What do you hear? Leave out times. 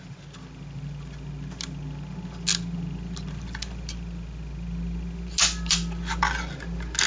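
Clicks and knocks from a LOMO Lubitel 166 twin-lens reflex camera's plastic body and controls as it is handled.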